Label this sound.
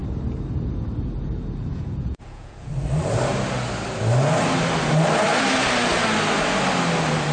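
car engine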